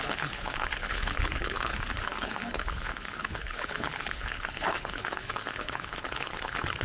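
Light rain falling: a steady hiss dotted with many small drop ticks, under uneven low rumbles.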